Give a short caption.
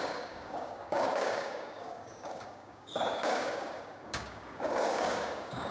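UK racketball rally on a squash court.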